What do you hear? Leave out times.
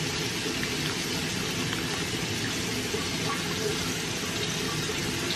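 An electric toothbrush buzzes briefly.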